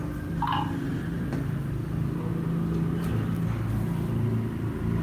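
A banana being peeled by hand: faint soft handling over a steady low hum, with one brief high chirp about half a second in.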